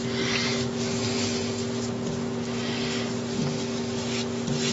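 Soft swishing of a nitrile-gloved hand rubbing a drop of water-based emulsion across a thin kangaroo-leather strop mounted on glass, heard about half a second in and again around three seconds in. A steady low hum runs underneath.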